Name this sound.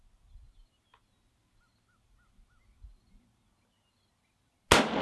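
rifle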